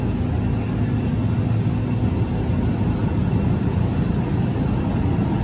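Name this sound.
background noise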